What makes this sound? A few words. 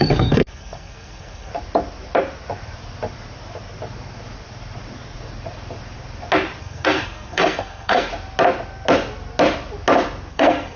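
wood striking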